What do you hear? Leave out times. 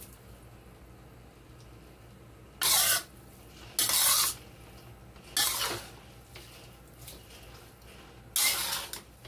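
A spatula scraping and knocking against a wok as rice vermicelli is stir-fried and tossed.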